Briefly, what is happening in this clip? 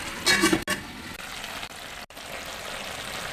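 Stainless steel pot lid clanking against the pan.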